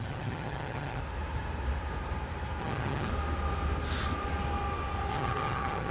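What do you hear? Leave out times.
Double-stack container well cars of a long BNSF freight train rolling past close by: a steady heavy rumble of steel wheels on rail.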